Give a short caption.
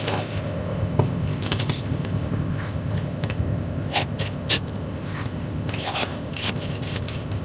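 Knife scraping and cutting through fish while filleting snapper, a run of short irregular scrapes and clicks over a steady low hum.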